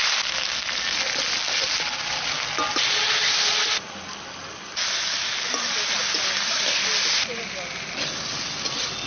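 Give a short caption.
Potato chunks sizzling in hot oil in a metal kadai while a metal spatula stirs and scrapes them around the pan. The sizzle switches abruptly between loud and softer stretches.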